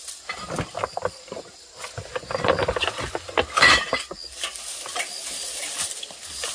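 Dry straw rustling and crackling as a bundle of it is pulled from a stack and gathered up by hand, with a sharp knock about four seconds in.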